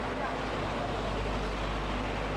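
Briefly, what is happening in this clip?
Steady outdoor rumble and hiss of wind and road traffic with faint low hums.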